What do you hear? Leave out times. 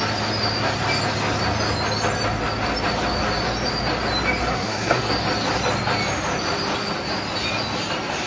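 ZoomLion crawler bulldozer at work pushing rock and gravel fill: its diesel engine runs steadily under load over the high squeal and rattle of the steel tracks.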